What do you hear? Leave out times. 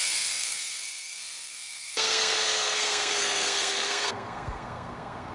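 Small angle grinder running against a carbon fiber rudder part, a hissing grind with a steady whine. It comes in three short runs that each start and stop abruptly, the whine at a different pitch each time.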